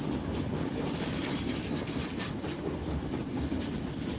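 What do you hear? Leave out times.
Passenger train running, heard from aboard a carriage: a steady loud rumble with the wheels clattering over the rail joints.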